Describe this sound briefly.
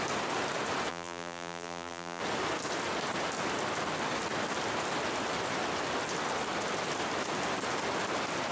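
Light rain falling steadily: an even hiss of many small drops pattering, with a couple of sharper single drop hits.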